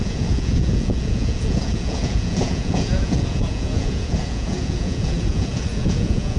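Express passenger train running, heard from on board: a steady low rumble of the coaches with scattered clicks and knocks of the wheels over the rails.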